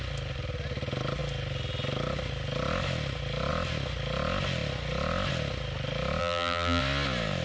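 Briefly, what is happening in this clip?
KTM Duke 390's single-cylinder engine running on the stand through an aftermarket full-system exhaust.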